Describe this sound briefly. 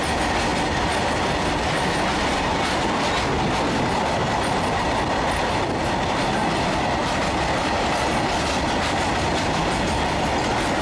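Long freight train of open-top steel box wagons rolling past at close range: a steady rumble and clatter of wagon wheels over the rails that keeps on without a break.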